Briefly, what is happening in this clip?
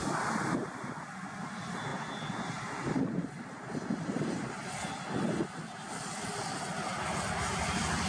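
Diesel engine and tyres of a MAN tractor unit hauling a loaded tipper semi-trailer as it drives past.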